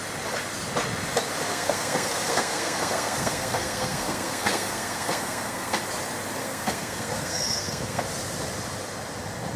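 Northern Class 142 Pacer two-axle diesel railbus rolling past into the platform, its wheels clattering in irregular clicks over rail joints and pointwork. A brief high wheel squeal comes about seven and a half seconds in.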